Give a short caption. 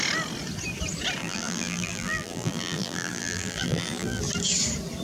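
A flock of waterbirds calling with many short, repeated honking yaps that overlap throughout, over a low steady hum.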